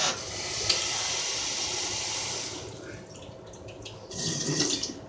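Kitchen tap running for about two seconds, drawing water for brownie batter, then a brief dull knock about four seconds in.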